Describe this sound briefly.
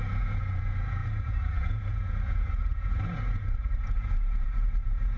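Honda VFR800 V-Tec's V4 engine running at low speed, heard from a camera on the bike, as a steady low rumble.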